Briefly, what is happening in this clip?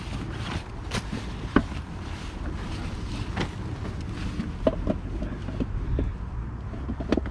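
Camping gear being handled and packed: fabric pouches and a canvas rucksack rustling, with irregular small knocks and clicks as items are moved, over a steady low rumble.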